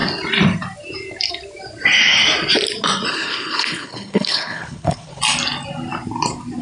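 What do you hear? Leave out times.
A person eating buras (rice cake wrapped in banana leaf) with his fingers: chewing and mouth sounds with small clicks, and a few short noisy bursts.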